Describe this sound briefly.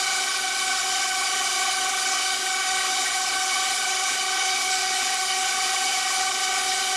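Surface grinder's spinning wheel whining steadily with a high grinding hiss, while a Makita cordless drill turns the part in a Harig Grind-all fixture for cylindrical grinding of the edge-finder diameter.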